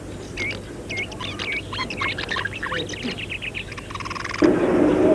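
Birds chirping, with short, quickly repeated calls that rise and fall in pitch. About a second before the end a louder, steady low sound comes in.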